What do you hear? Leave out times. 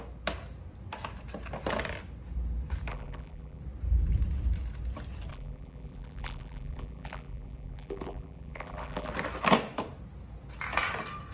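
Irregular clicks, clinks and rattles of small hard items being lifted out of the bottom bin of a plastic tackle box and set down on a tile floor, with a few short rustles of packaging.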